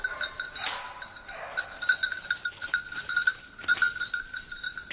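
Small bell on a petit basset griffon vendéen's collar ringing steadily as the hound runs, over the rustle and crunch of dry leaf litter underfoot.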